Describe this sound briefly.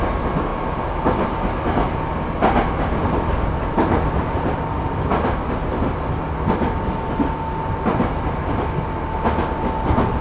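JR 205 series electric multiple unit running at speed on the line: a steady rumble, with the wheels clacking over rail joints at irregular intervals and a thin steady whine.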